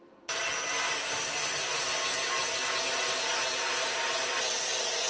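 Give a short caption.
Workshop tool work.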